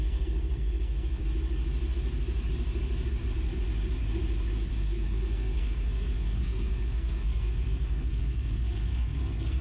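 Dodge Dakota R/T's 5.9L Magnum V8, built with aftermarket heads and cam, idling steadily and loudly soon after a cold start. It is running on a fresh tune revision that is still too rich, with fuel being pulled to compensate for a high-volume fuel pump.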